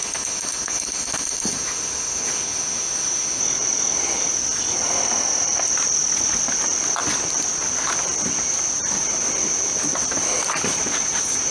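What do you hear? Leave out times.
A steady, high-pitched chorus of night insects keeps up throughout.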